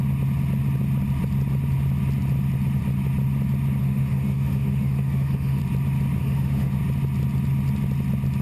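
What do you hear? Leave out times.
Helicopter engine and main rotor running steadily in flight, heard from inside the cabin: a loud, unchanging low drone.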